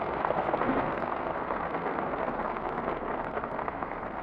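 An audience applauding in a theater, on an old radio transcription recording. It starts suddenly and dies away near the end.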